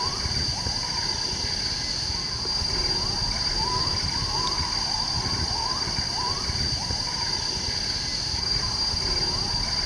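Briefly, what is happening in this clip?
Rainforest insects droning steadily at a high pitch.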